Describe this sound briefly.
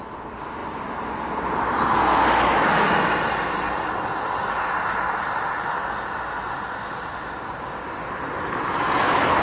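Cars passing on a road: faint traffic noise dies away.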